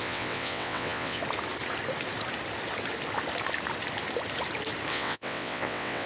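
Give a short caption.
Steady tropical rain falling on garden plants, with running water.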